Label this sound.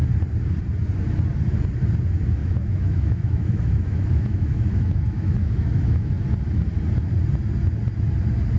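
jet engine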